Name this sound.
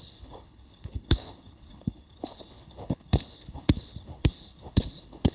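clicks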